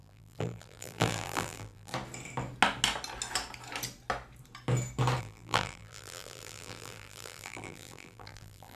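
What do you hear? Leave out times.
Eating sounds.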